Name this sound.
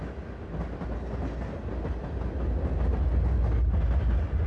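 rumble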